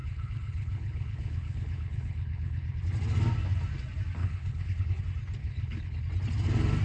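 Utility vehicle's engine running steadily at low speed as it creeps along towing a small trailer, with two louder rushes of noise about three and six and a half seconds in.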